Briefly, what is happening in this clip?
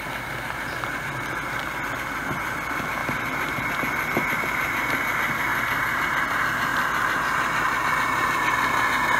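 HO scale model diesel locomotive running toward the camera with its train. Its motor and wheels on the track make a whine that glides up and down in pitch and grows steadily louder as it nears.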